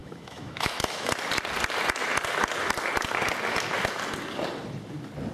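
Audience applauding in a hall, starting about half a second in and dying away near the end.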